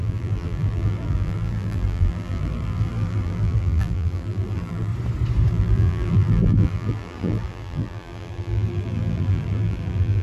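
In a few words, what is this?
traffic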